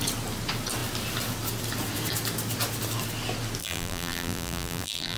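Chewing a mouthful of hamburger: soft wet mouth clicks and smacks, with two sharper smacks about three and a half and four and a half seconds in, over a steady low hum.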